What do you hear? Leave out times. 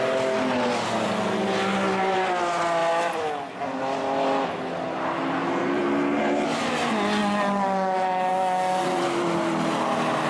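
Classic cars' petrol engines revving hard on a track, the pitch climbing and dropping again and again through gear changes as cars pass by.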